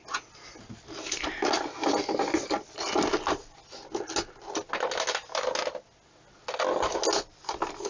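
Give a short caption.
Screwdriver turning the case screws out of a Philips PM 2521 bench multimeter, with scattered clicks and scratchy scrapes against the plastic housing.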